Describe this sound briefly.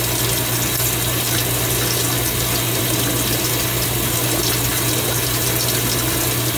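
Kitchen tap running into a stainless steel sink while a pork ham is rinsed in a plastic tub of water, with a steady low hum underneath.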